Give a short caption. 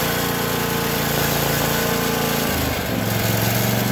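Briggs & Stratton overhead-valve twin-cylinder engine idling with its air cleaner off.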